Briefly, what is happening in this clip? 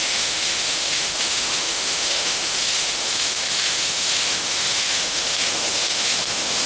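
A steady outdoor hiss, even and high, with faint crackles through it.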